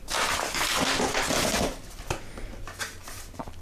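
Rustling and crinkling of a paper padded mailer as it is handled and a boxed camera battery is pulled out, dense for the first two seconds, then a few light clicks and taps.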